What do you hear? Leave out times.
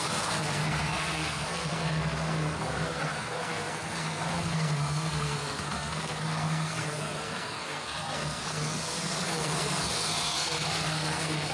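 Tri-ang R.357 Class 31 model diesel locomotive running round an OO gauge layout: its electric motor gives a steady hum, and the wheels run over the track.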